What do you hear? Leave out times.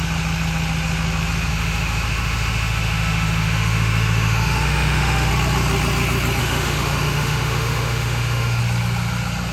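Race truck's Duramax diesel engine running at a steady idle, just started after a no-start that was traced to a switch that had been pushed.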